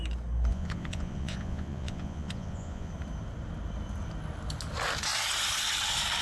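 A plastic computer keyboard scraping along an asphalt path under a moving bicycle: a loud, hissing scrape that lasts about two seconds near the end, over a low rumble with a few faint clicks.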